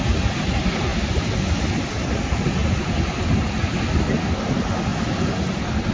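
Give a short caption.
Wind buffeting the microphone with a jittery low rumble, over the steady wash of breaking ocean surf.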